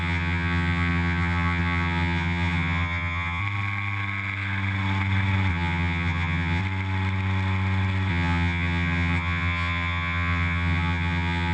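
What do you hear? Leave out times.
Engine and propeller of an MX2 model aerobatic airplane, heard from a camera mounted on board.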